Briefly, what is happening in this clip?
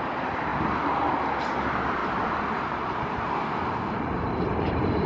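ED4M electric multiple unit pulling away from a platform and passing close by. The rumble of its wheels and running gear grows louder as it comes alongside.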